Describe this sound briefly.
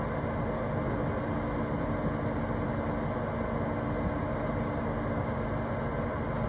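Heavy vehicle engine running steadily at a constant low hum.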